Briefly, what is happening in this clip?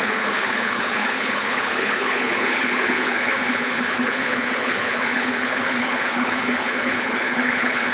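Electric marble grinding and polishing machine running steadily, its abrasive pad grinding wet marble: a constant motor hum under a grinding hiss.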